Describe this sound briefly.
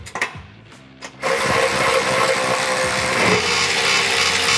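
Cordless electric ratchet running in three bursts.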